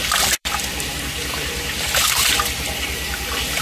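Rice being washed by hand in water in a bamboo basket: wet swishing and splashing of water and grains, with louder surges around two seconds in and near the end. The sound breaks off briefly about half a second in.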